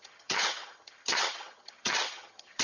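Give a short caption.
Suppressed 9mm Beretta APX A1 Tactical pistol fired through a Rugged Obsidian 45 suppressor.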